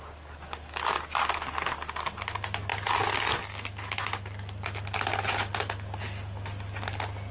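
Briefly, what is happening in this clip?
Clear plastic blister packaging crinkling and crackling irregularly as hands pull it open and handle it.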